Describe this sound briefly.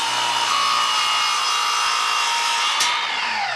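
Battery-powered Milwaukee mitre saw with a freshly fitted blade, its motor whining at full speed as the blade cuts through a small block of wood.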